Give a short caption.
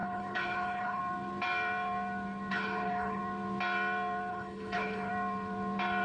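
Full peal of three swinging church bells, tuned C sharp, F sharp and A sharp and hung and rung in the typical Hungarian way. Their strikes come in a steady, overlapping run, and each stroke rings on into the next.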